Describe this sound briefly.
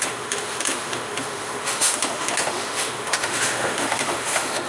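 Scattered light clicks and taps of a screwdriver working a small screw into the handle bracket on a Moen faucet's cartridge stem, metal and plastic parts knocking.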